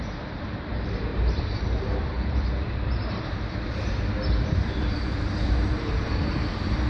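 Electric commuter train approaching on elevated tracks, a low rumble that grows louder from about half a second in.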